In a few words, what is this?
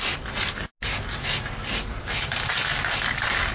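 spray can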